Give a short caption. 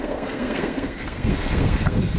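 Off-road bicycle ridden fast over a rough dirt course: steady wind noise and rumble with irregular thuds and rattles from the bike over bumps.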